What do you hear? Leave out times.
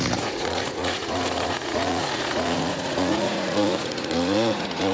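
STIHL brushcutter with a nylon-line mowing head running at high revs while cutting grass, its engine pitch rising and falling over and over as the load changes with each sweep.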